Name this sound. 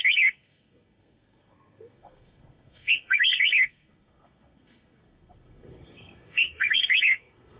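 bulbul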